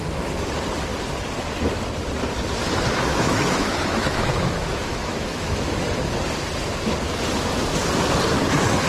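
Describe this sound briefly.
Sea waves washing in over shoreline rocks, the surf swelling louder in several surges, with wind buffeting the microphone.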